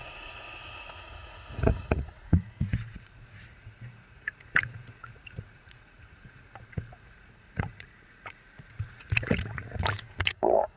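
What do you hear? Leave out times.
Muffled underwater sound picked up through a GoPro's waterproof housing: water gurgling and rushing against the camera as it moves.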